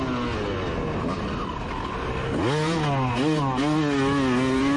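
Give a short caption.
Yamaha YZ250 two-stroke motocross bike engine with an FMF exhaust, ridden hard around a track: the pitch climbs and drops over and over as the throttle is opened and closed.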